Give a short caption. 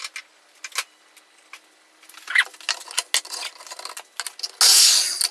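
Rapid, jittery clattering and clinking of wooden pieces and tools being handled on a workbench, the sound of the fast-motion footage.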